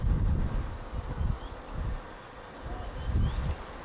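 Wind buffeting the microphone in uneven low gusts, with footsteps brushing through long grass. A few faint high bird chirps come in about halfway through.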